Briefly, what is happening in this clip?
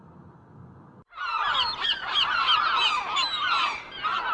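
A large flock of geese honking: many short calls overlapping densely.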